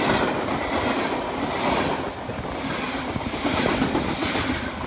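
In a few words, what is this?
freight train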